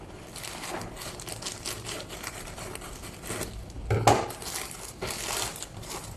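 A black plastic courier mailer bag being cut and pulled open by hand, the plastic crinkling and rustling in irregular strokes, with a louder rustle about four seconds in.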